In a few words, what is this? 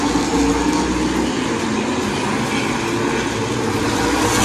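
race car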